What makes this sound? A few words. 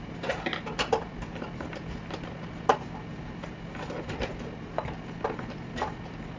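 screwdriver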